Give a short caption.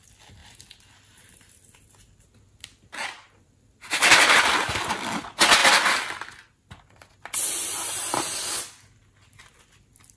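Slime-filled balloons being handled and cut open.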